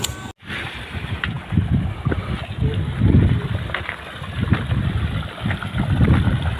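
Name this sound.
running water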